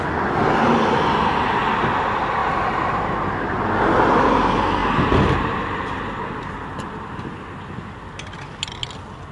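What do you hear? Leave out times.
Road traffic passing.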